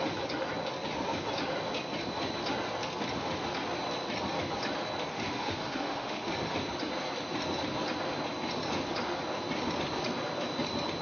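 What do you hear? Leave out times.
Electric wire mesh welding machine running, with a steady, even clatter from its welding and mesh-feeding cycle and a steady high whine over it.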